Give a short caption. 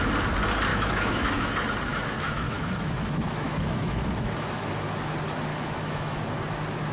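Lockheed C-130 Hercules passing low overhead, its four turboprop engines droning with a steady whine and low rumble.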